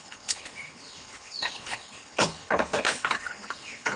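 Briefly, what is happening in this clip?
Repeated sharp knocks of a hand tool striking.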